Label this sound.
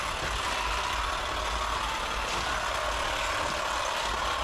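hedge trimmer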